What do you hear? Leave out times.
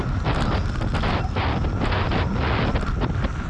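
Wind buffeting a bicycle-mounted camera's microphone at racing speed, loud and steady.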